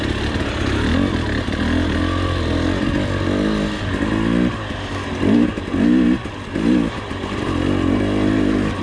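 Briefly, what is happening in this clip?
2021 Husqvarna TE300i single-cylinder two-stroke dirt bike engine revving up and down continuously as the bike is ridden, with intermittent clatter.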